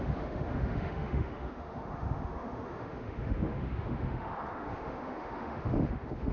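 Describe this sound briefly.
Wind buffeting the microphone: a steady low rush.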